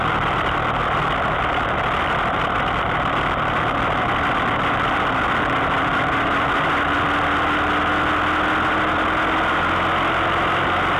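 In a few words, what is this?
vehicle engine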